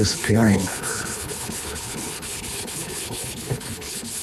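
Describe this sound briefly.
Hand wet sanding of fresh paint on a car trunk lid with used 400-grit paper on a rubber block.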